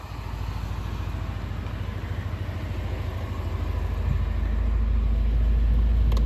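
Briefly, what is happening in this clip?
A car engine idling.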